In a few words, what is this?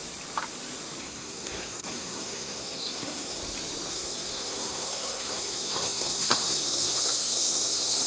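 insects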